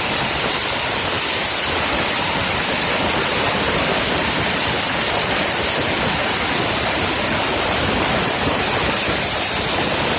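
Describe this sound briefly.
Helicopter flying, heard from inside the cabin: a loud, steady, even noise from the engines and rotor that does not change.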